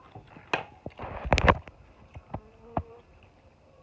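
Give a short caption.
Spoon clicking and scraping against a small plastic cup, with mouth sounds of eating and chewing.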